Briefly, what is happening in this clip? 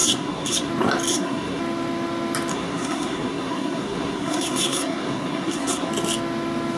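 Small metal artist's spatula scraping and smoothing gritty pumice-textured paint around a model tree's base: faint, short scratches in irregular clusters.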